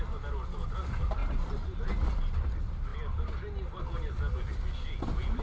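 Steady low rumble of a passenger train running at speed, heard from inside the carriage, with indistinct voices of people talking.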